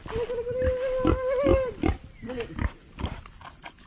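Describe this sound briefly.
A pig squealing at feeding time: two long, steady, slightly wavering squeals.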